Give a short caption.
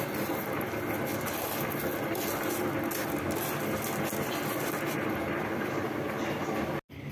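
Chicken pieces being pressed and rolled in a pile of crushed dry flakes on a plastic tray to coat them: a continuous soft crackling and rustling with many small crunchy clicks.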